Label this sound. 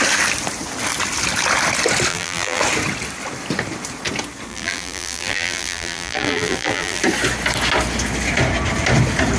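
fish splashing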